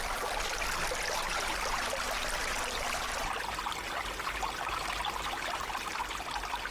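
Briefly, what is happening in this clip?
Small mountain creek running and trickling as a steady rush of water.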